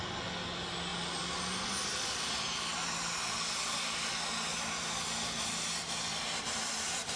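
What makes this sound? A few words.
tractor engine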